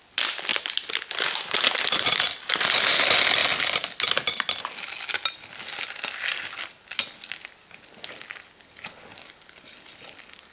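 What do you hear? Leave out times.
Wire balloon whisk stirring thick, wet oatmeal muffin batter in a glass bowl, scraping and clinking against the glass.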